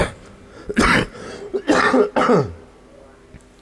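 A man coughing: a sharp cough at the start, another about a second in, then a longer voiced cough and throat-clearing around two seconds in.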